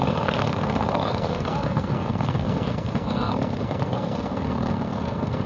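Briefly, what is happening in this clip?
A pack of racing lawn mowers, their small engines running hard around a dirt oval track.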